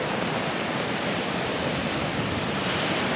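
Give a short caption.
Waves breaking on the shore.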